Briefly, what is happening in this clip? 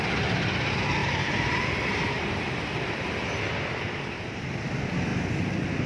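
Street traffic noise: cars and motorbikes passing on a busy road, a steady continuous rumble.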